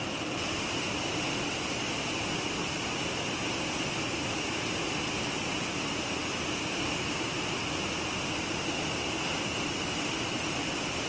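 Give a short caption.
Whitewater of a rocky river waterfall rushing steadily, a constant heavy wash of water.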